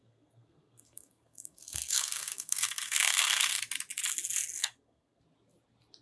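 Clear plastic blister packaging being torn open by hand: a noisy rip of about three seconds, starting about one and a half seconds in with a low knock and cutting off suddenly.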